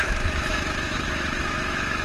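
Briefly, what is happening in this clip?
Onboard sound of a go-kart lapping a track: its small engine runs continuously, the pitch rising and falling with throttle, over a steady rush of wind and vibration rumble on the kart-mounted camera's microphone.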